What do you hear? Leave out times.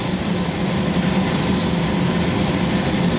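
Propane-fired crucible furnace melting cast iron, running with a loud, steady rush and high whine.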